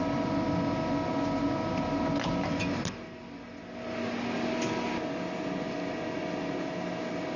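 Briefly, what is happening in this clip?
Steel hinged-belt chip conveyor of a CNC lathe running steadily, carrying steel chips up its incline: a constant motor hum with occasional sharp clanks from the belt plates.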